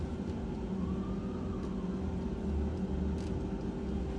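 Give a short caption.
Air fryer running: the fan motor's steady whir and hum, with a few faint clicks.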